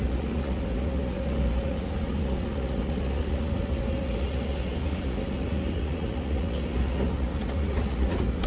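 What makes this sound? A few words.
excavator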